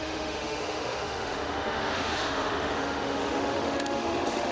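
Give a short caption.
Heavy truck's diesel engine pulling steadily uphill under the load of a full double tanker of diesel, heard from inside the cab.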